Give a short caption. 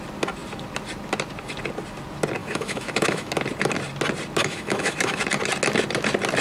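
Hands working an action camera in its clear plastic waterproof case off its plastic mount clip.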